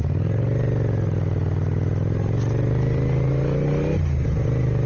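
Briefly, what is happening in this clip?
Yamaha MT-07 (FZ-07) 689 cc crossplane parallel-twin engine and exhaust under way in city riding.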